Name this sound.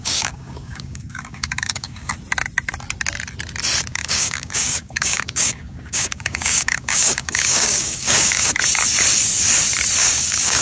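spray paint can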